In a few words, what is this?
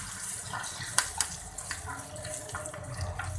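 frying oil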